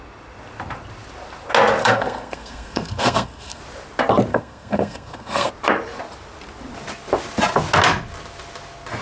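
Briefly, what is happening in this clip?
Scattered clicks and knocks of handling.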